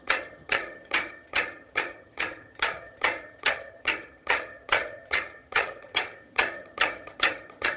Le Bois-Plage-en-Ré, France - Wind on the boats masts
The weather is good but there's a strong wind today. Masts of the small boats move on the wind.